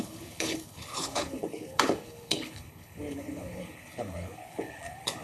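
A metal spatula scraping and knocking against a metal wok while a wet sauté of banana heart and pork is stirred, with a light sizzle underneath. The scrapes come irregularly, the sharpest about one and a half and two seconds in.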